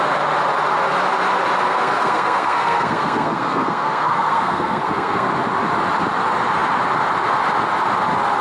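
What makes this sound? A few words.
vehicle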